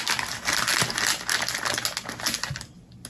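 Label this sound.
snack bag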